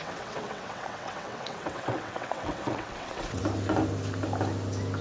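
Taro root pieces deep-frying in hot peanut oil: a soft, steady bubbling sizzle with small crackles. A steady low hum comes in about three and a half seconds in.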